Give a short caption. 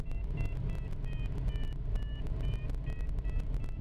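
Steady rush of airflow in a glider's cockpit, the loudest sound. Over it the audio variometer beeps all the way through, its pitch slowly wandering up and down as the lift changes while the glider circles.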